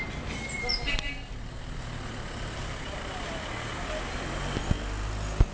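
Street noise led by a motor vehicle engine running with a steady low rumble, with faint voices in the background. Two sharp knocks come near the end; the second is the loudest sound.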